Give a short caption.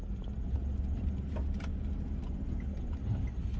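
Car driving slowly onto a ferry's car deck: a steady low rumble of engine and tyres, with several sharp knocks as it rolls from the loading ramp onto the deck's steel plates.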